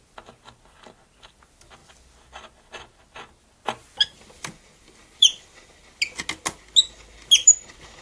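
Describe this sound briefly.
Portable wind-up gramophone being wound by its crank handle.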